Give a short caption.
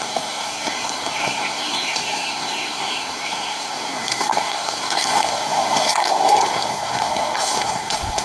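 Footsteps on a dirt trail with scattered soft clicks and rustles, against faint outdoor ambience.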